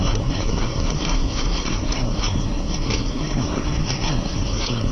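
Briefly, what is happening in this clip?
Skinny pig (hairless guinea pig) chewing hay: a long run of small, quick crunches and clicks.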